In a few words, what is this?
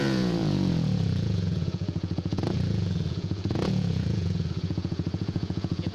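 motorcycle exhaust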